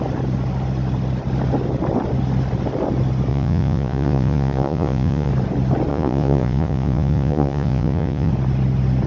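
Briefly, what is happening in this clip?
Boat engine running with a steady low drone, water splashing against the hull as the boat moves, and wind buffeting the microphone.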